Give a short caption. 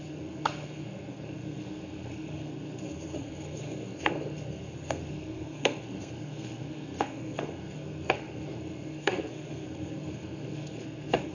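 Plastic spoon stirring thick cake batter with apple slices in a glass mixing bowl.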